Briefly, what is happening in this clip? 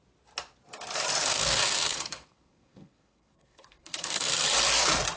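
Carriage of a Brother 260 double-bed knitting machine, with its ribber attached, pushed across the needle beds.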